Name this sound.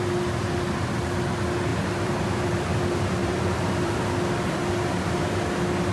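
air dryer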